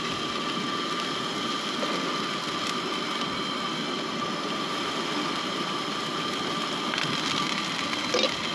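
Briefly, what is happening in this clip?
Small pancakes frying in hot oil in a frying pan on a portable gas camp stove: a steady sizzle.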